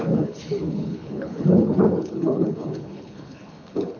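Indistinct voices and shuffling of a roomful of people settling into silence, dying away over the last second or so. A single sharp knock comes right at the end.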